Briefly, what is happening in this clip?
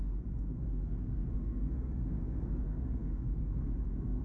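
Low, steady rumble of a car's engine and tyres heard from inside the cabin while driving at an even speed.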